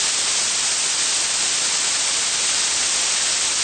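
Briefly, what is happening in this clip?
Loud, steady hiss of static, an even white noise strongest in the treble with no voice coming through: an audio fault in place of the recorded sound.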